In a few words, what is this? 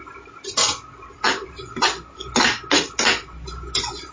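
frying pan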